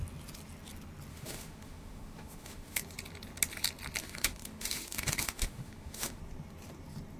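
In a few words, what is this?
card pack wrapper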